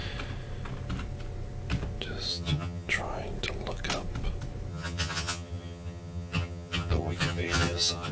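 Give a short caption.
A man whispering close to the microphone, too soft to make out.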